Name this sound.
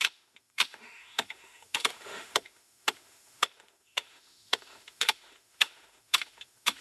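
pick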